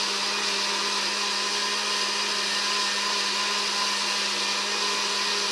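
Electric blender running a second time to finish blending a milkshake in its plastic jug: a steady, even motor hum with the whir of the liquid being churned.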